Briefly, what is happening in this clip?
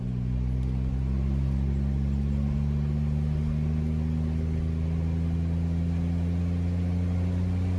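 Volkswagen Polo's engine and exhaust note, heard from inside the cabin on the move. The pitch climbs under acceleration and drops at the gear changes.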